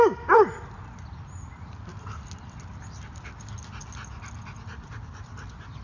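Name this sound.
dog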